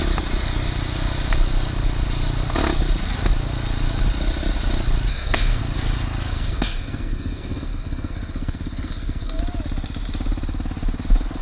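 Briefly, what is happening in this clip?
Small off-road vehicle engines revving and running.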